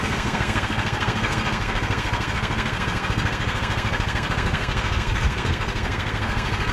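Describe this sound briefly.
Harbor Freight portable sawmill's gas engine running steadily at an even speed.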